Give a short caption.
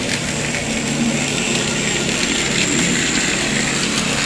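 N scale model trams running on the layout's track: a steady noise of small motors and wheels on rail, with many faint clicks.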